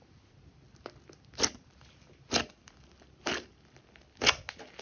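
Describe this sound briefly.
Glossy slime squeezed, pressed and stretched by hand, giving irregular sharp pops, clicks and crackles as trapped air pockets burst.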